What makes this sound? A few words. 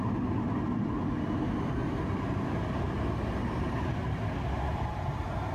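tram-train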